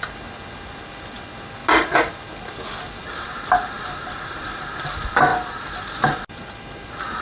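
A spatula stirring a minced meat and vegetable samosa filling in a stainless steel pot, knocking against the pot about five times, the loudest about one and a half seconds in. The filling sizzles faintly as it cooks.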